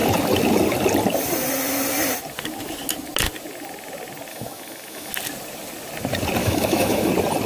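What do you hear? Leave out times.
Scuba regulator exhaust.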